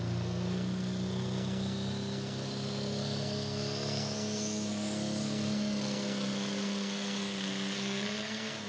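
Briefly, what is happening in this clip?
Open four-wheel-drive pulling truck's engine at full throttle, hauling a weight-transfer sled.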